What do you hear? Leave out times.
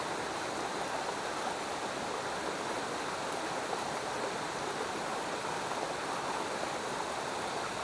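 Small mountain stream rushing steadily over boulders in little cascades, loud and close.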